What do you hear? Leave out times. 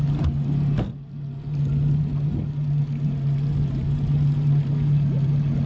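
Yamaha 60 hp four-stroke outboard motor running steadily with an even low hum, running smoothly.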